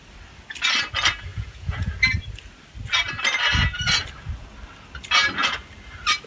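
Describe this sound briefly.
A man's hard, forceful breathing during barbell thrusters.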